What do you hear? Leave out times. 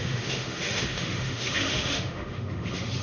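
Kitchen sink tap running steadily into a sink during hand dishwashing, the water splashing in the basin.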